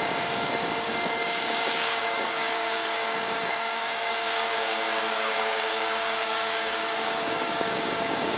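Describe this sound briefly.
Align T-REX 450 electric RC helicopter's motor and rotor, heard from a camera mounted on the helicopter: a steady high whine of several tones.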